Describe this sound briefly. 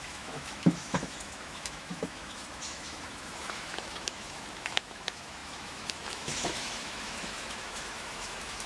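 Steady rain falling, heard from under a canopy, with many scattered sharp drips and a few low knocks close by.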